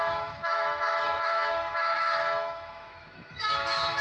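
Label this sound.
train horn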